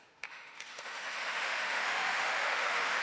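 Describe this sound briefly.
Audience applauding.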